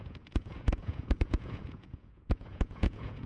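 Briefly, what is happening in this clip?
Fireworks International's Thunder King firework going off: shots launching one after another and bursting overhead in a near-continuous barrage of sharp pops and bangs.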